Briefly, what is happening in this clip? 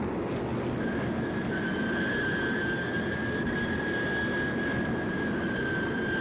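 Newsreel air-battle sound track: a dense rumble of aircraft engines and blasts.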